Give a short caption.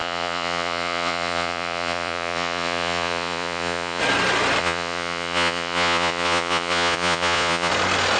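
John Deere F911 front-deck mower's two-cylinder gas engine running steadily as the mower drives across the grass.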